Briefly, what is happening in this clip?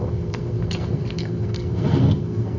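Close mouth sounds of a man chewing a soft tortilla wrap filled with rice, eggs and kimchi: faint wet clicks and smacks.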